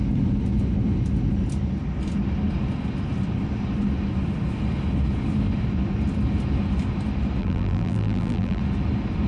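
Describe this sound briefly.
Running noise of an E6 series Shinkansen heard inside the passenger car at speed: a steady, loud low rumble with a hum.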